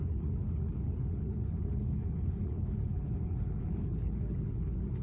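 Steady low rumble in the cabin of a Boeing 787-10 taxiing on the ground, from the engines and the rolling gear. A single short click comes near the end.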